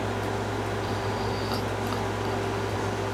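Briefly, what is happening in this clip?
Steady low electrical hum with a faint constant tone and hiss, unchanging throughout.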